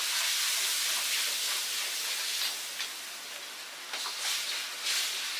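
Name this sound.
wok cooking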